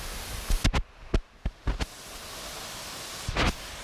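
Steady rushing outdoor noise broken by several sharp knocks and bumps from a handheld action camera being moved: a cluster about a second in and another near the end. The sound is briefly muffled in between.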